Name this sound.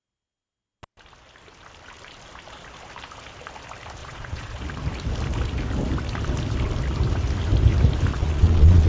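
thunderstorm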